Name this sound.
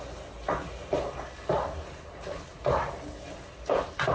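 stirring pan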